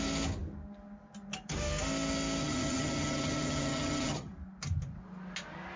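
Electric radiator cooling fan running with a steady whir, cut off about half a second in, switched back on about two seconds in, then cut off again a couple of seconds later, followed by two sharp clicks. It is a power-on test of the radiator fans.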